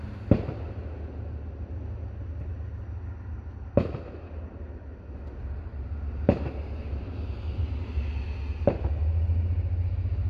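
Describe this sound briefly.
Fireworks going off.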